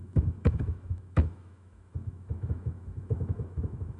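Clicking and typing on a computer keyboard and mouse, picked up as dull knocks: a few separate sharp clicks in the first second and a half, then a quicker run of taps from about two seconds in. A steady low hum runs underneath.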